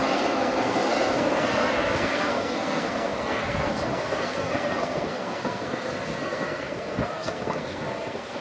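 Royal Navy Westland Sea King rescue helicopter flying low past and away, its engine whine and rotor noise steady at first and then fading gradually as it recedes.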